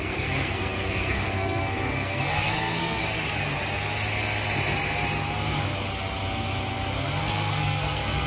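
A motor engine running steadily, a low hum whose pitch wavers slightly up and down, over a background hiss.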